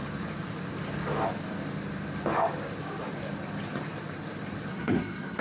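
Wooden spoon stirring ground beef browning in a large pot, with soft scrapes at each stroke over a steady low hum. Near the end the spoon is knocked several times against the pot's rim.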